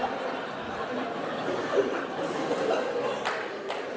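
Theatre audience laughing at a punchline, a steady wash of many people's laughter, with a few scattered claps joining near the end.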